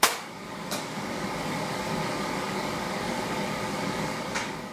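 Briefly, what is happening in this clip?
Gear-handling sounds.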